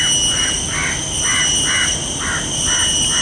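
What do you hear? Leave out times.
Wild forest ambience.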